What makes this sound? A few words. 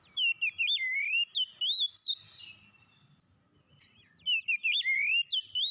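magpie-robin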